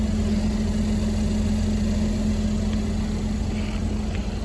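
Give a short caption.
Mercedes-Benz GLS 450's twin-turbo V6 idling with a steady hum, heard up close.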